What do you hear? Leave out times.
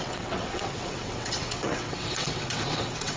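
A few faint, scattered clicks and taps as the servo cover and its retaining ring are handled against the 4L60E transmission case.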